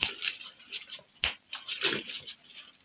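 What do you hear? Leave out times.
Pomeranian puppy tugging and chewing at a dark cloth.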